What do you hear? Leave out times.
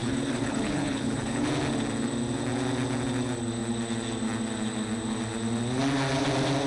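Micro hexacopter's six Turnigy 1811 2900kv brushless outrunner motors and propellers buzzing, heard up close from the frame-mounted camera.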